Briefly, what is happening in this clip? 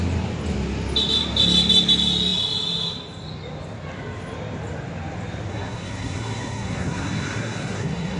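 Road traffic.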